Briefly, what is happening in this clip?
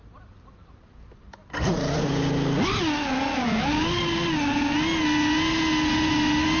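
Cinelog35 FPV cinewhoop quadcopter on a 6S battery.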